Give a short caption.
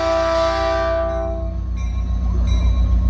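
Caltrain diesel locomotive's multi-tone air horn sounding five blasts, the last four long, long, short, long, the standard grade-crossing warning. A low engine rumble runs under the horn as the train approaches and passes close by.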